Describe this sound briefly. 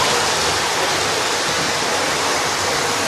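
Model Intercity 125 train running round a small layout.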